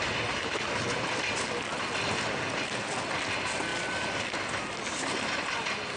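Siemens Desiro BR642 diesel railcar rolling over points and rail joints, its wheels giving irregular clicks and knocks over a steady rolling noise.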